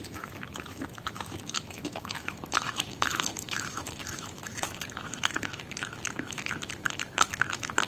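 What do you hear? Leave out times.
A dog chewing and biting into a raw veal heart.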